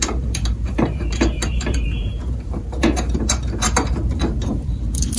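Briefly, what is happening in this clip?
Irregular, faint clicks and ticks of small screws being threaded by hand into a metal shift-lever bracket.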